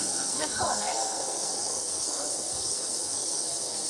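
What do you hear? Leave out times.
A steady high hiss.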